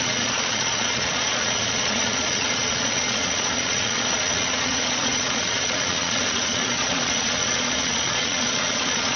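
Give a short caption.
Milling machine spindle running steadily as a 1 mm drill bores a hole through a small part held in the vise.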